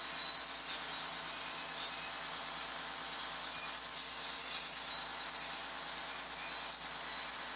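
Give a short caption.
High-pitched, wavering metal-on-metal squealing from a lattice-boom crane lowering a sailboat on slings, over a steady low hum.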